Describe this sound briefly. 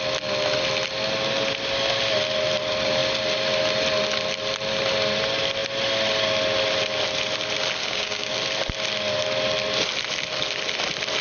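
Upright bagless vacuum cleaner running with a steady motor whine while it sucks up paper confetti from carpet, the pieces crackling continuously as they go up the nozzle: the crunch of the mix being vacuumed.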